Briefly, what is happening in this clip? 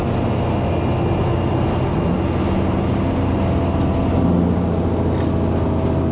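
Semi truck's heavy diesel engine running steadily at highway cruising speed, with road and wind noise.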